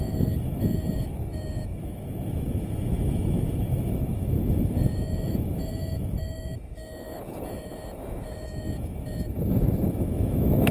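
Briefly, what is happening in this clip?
Wind rushing over the microphone of a paraglider in flight.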